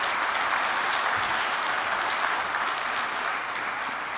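Audience applauding at the end of a speech: steady clapping that starts to fade near the end.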